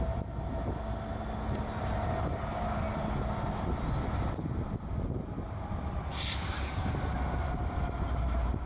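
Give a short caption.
Diesel locomotive's engine running as it slowly pulls a train of covered hopper and tank cars, with a steady low rumble from the engine and wheels.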